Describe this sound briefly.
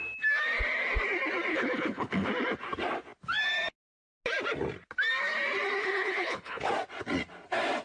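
Horses neighing.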